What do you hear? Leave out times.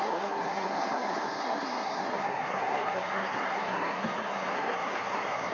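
Handheld gas torch burning with a steady hiss as its flame chars the pine stair steps.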